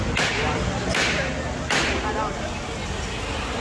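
Three sharp knocks of a capataz's llamador striking the costaleros' rehearsal frame, evenly spaced under a second apart, each with a short ringing tail: the call to the bearers beneath it. Low crowd chatter underneath.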